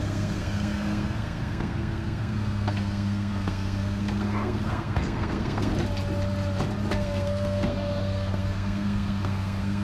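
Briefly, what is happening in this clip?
Komatsu PC220LC track excavator's diesel engine running steadily under hydraulic load, with a higher whine that comes and goes.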